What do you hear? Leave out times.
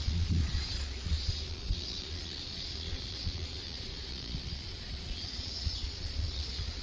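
Kittens mewing.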